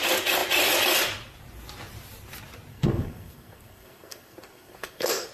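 Ryobi cordless driver spinning a coil-pack bolt loose on a 2.8 L turbo V6 for about a second and a half. This is followed by a dull knock about two and a half seconds in and a short scrape and click near the end.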